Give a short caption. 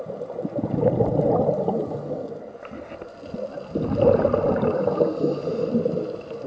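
Scuba regulator breathing heard underwater.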